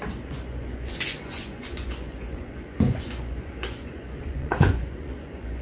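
Light knocks and taps of food and a knife being handled on a wooden cutting board and bowl, a few spaced a couple of seconds apart, over a low steady hum.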